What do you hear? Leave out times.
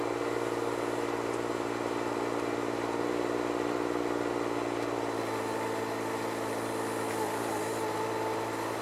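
Terex TC16 mini excavator's diesel engine running steadily.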